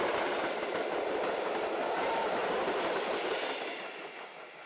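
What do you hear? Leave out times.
A locomotive-hauled train of vintage passenger coaches approaches with a steady hum.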